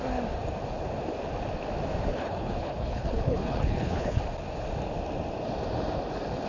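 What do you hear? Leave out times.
Surf washing onto the beach with wind buffeting the microphone, a steady noise with no distinct events.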